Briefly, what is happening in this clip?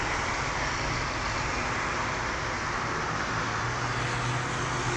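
Road traffic on a wide multi-lane road: the steady sound of passing cars and vans.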